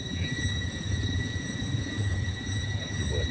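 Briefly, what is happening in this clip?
A steady high-pitched whine with overtones, unchanging throughout, over a low rumbling background.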